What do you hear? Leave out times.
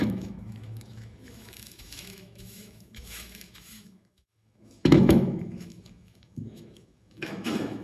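Gloved hands handling and prying apart a mud-caked scale model car: rubbing, scraping and crackling of dried mud and parts.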